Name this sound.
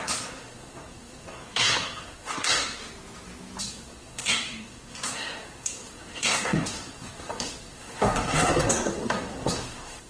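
bicycle wheel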